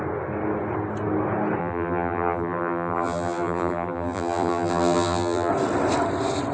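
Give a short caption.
Steady traffic noise from the highway bridge overhead, a constant rumble and hiss.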